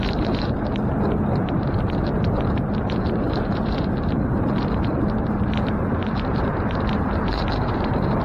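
Steady rumble of wind and road noise while riding a bicycle, with a low hum and many light irregular ticks throughout.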